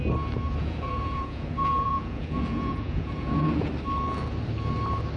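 A utility boom truck's reversing alarm beeping at a steady pace, one tone roughly every three-quarters of a second, over the low running of the truck's engine as it backs up.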